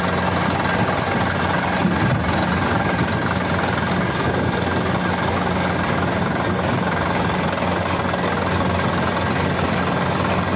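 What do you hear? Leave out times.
Komatsu hydraulic mining excavator's diesel engine running with a steady, unchanging drone.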